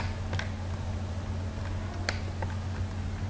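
Four faint computer mouse clicks, in two close pairs, over a steady low hum.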